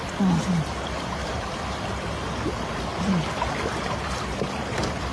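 Shallow stream water running and sloshing around a plastic basket trap as a hand gropes inside it for a trapped fish.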